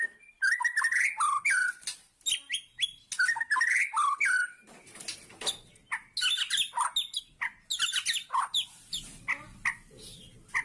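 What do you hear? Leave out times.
A caged white-rumped shama of the Bornean type (murai Borneo) singing loudly and without let-up, running through a varied repertoire: clear whistles, rapid runs of repeated notes, harsh rattling calls and quick glides.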